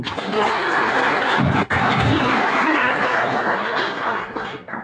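Audience applauding: a steady round of clapping that starts at once, tapers off in the last second and stops.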